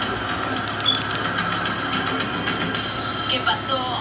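Television audio from a sitcom's end credits, playing through the TV's speakers and picked up in the room: voices over a steady background.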